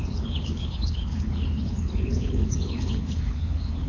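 Outdoor ambience: small birds chirping in short, scattered calls over a steady low rumble.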